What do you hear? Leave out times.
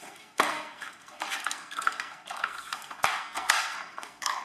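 Irish terriers working hard plastic treat-puzzle toys on a tile floor.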